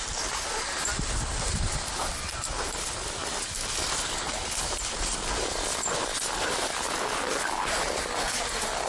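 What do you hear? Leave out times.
Indistinct voices of people on a ski slope over a steady outdoor hiss.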